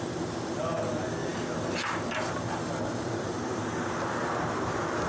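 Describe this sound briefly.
Scattered clicks and light knocks of a plastic diesel fuel pump and level-sender assembly being handled and turned over in the hands, over a steady background hum.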